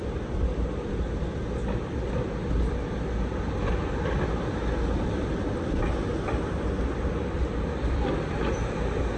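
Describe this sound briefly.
Steady, heavy low rumble of Manhattan street noise, with faint scattered clicks and knocks above it.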